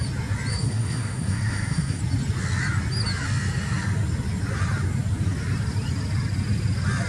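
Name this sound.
bird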